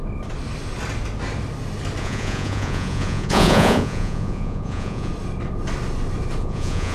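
Low, steady rumbling drone of a horror film's suspense soundtrack, with one brief loud rushing burst about three and a half seconds in.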